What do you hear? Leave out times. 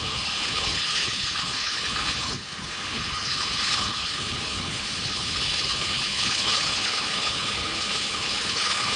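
Airbus A320neo's CFM LEAP-1A turbofans running at taxi power as the airliner rolls past and turns onto the runway: a steady jet whine over a rumble. Late on the high whine drops away and the lower rumble grows stronger.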